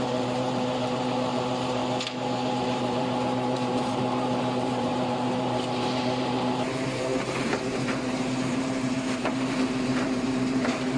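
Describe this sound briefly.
6YL screw oil press running steadily under load: its motor and gear drive give a constant hum made of several steady tones.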